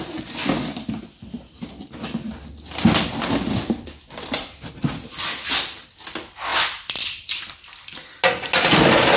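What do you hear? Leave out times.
A large cardboard parcel being opened: packing tape slit with a box cutter and pulled away, the flaps folded back and cardboard packing scraped and knocked.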